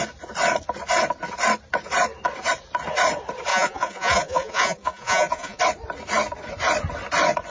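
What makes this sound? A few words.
hand plane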